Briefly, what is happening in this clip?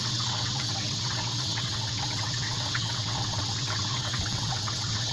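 Steady outdoor background: a constant low mechanical hum with a few steady overtones under an even high-pitched hiss, with no distinct events.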